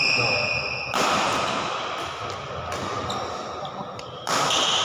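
Badminton rally in a sports hall: sharp racket strikes on the shuttlecock and shoes squeaking on the court floor, each sudden sound ringing on in the hall's echo. The three loudest come about a third of half a second in, near a second and a half, and near the end.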